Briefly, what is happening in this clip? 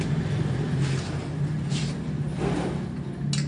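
Honda RS125 Fi's small single-cylinder four-stroke engine idling steadily.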